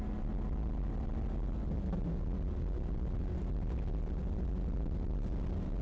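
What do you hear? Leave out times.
Ferrari F355 Challenge's V8 heard from inside the cabin at speed over heavy road and wind rumble.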